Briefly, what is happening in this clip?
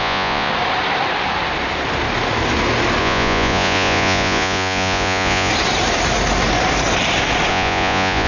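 Several Sodi RX7 rental go-karts running around an indoor track, a steady engine drone.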